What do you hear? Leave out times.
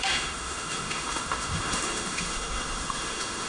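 A wooden spoon stirs mutton and potato curry in an aluminium pressure cooker as the liquid bubbles on the stove.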